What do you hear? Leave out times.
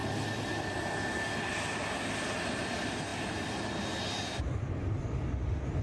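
KC-10 Extender's three turbofan jet engines, first with a steady high whine as the tanker taxis close by.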